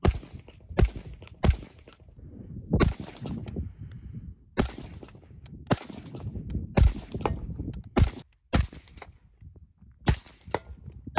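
Suppressed AR-15-style rifles firing single shots, about a dozen at an unhurried, uneven pace of roughly one a second, each report followed by a short echo. The rifles are fired in turn through HUXWRX Flow 7.62 Ti, HUXWRX Flow 5.56K and Otter Creek Labs Polonium suppressors.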